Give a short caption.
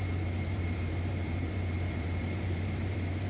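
Steady, loud industrial drone on an offshore oil and gas installation, a deep low hum that never changes, with a faint thin whine held above it.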